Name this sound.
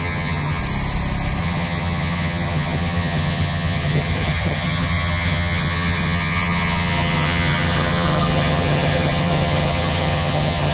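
car engine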